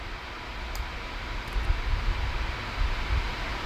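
Steady fan-like hiss over a low rumble, slowly growing louder, with a few faint clicks.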